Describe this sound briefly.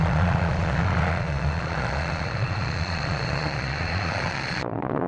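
Belgian Air Force F-16's afterburning Pratt & Whitney F100 turbofan at full afterburner on the take-off roll: a loud, deep rush of jet noise that slowly fades as the jet pulls away.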